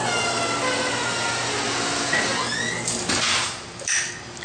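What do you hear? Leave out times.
Power wheelchair drive motor humming low in stretches, starting and stopping, amid clattering and knocks.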